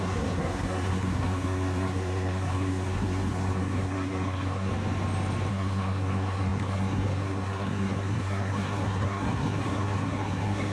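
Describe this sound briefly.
A 1998 New Flyer D40LF transit bus under way, heard from inside, with its Cummins ISC diesel and Allison automatic transmission giving a steady low drone and faint whining tones.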